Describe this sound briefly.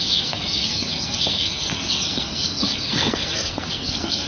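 Many small birds chirping at once in a dense, continuous chatter of short high notes.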